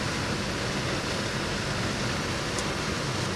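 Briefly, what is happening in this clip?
Steady low background hum.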